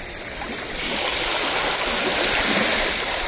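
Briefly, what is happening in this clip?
Small, gentle waves lapping and washing up onto the beach.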